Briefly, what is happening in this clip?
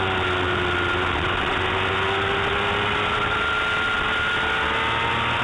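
Honda CBR250RR's high-revving 250 cc inline-four engine heard onboard at racing speed over a dense rushing noise.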